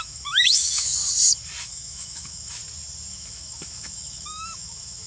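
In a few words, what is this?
bird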